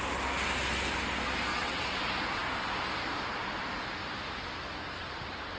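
Steady hiss of outdoor background noise, slowly growing quieter, with no voices.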